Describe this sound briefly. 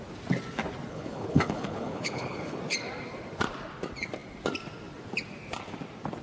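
Badminton rally.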